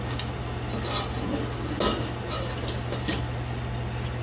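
Stainless-steel garlic press clicking and tapping against a stainless-steel saucepan as the garlic is worked out of it: a few light clicks, the loudest about two seconds in, over a steady low hum.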